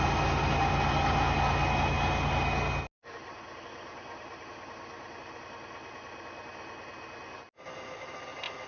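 A military truck's engine running close by, loud with a fast low pulsing. It cuts off suddenly about two and a half seconds in and continues as a quieter, steadier engine hum, with a single sharp metallic click near the end.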